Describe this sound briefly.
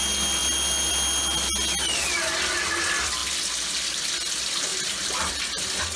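Star SST-16 CNC Swiss-type lathe cutting stainless steel tubing under flood coolant, with coolant splashing and hissing throughout.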